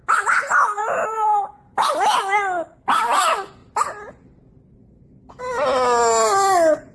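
A dog howling and whining: a run of about four short calls, then after a pause one long howl that falls in pitch.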